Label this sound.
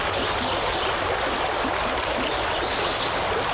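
creek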